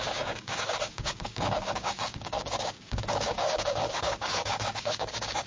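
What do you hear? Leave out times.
Pencil writing rapidly on paper, shorthand-style: quiet, continuous scratching strokes broken by many brief pauses as the pencil lifts.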